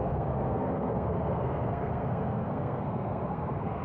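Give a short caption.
A passing road vehicle: steady tyre and engine noise that swells early on and slowly fades away.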